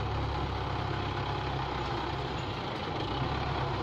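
Belarus 510 tractor's diesel engine running steadily at an even pace while it works its front loader.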